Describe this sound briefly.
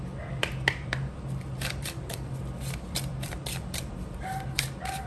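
Tarot card deck handled and shuffled by hand.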